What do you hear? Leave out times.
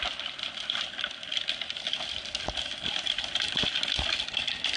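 Hard plastic wheels of Big Wheel tricycles rolling over asphalt.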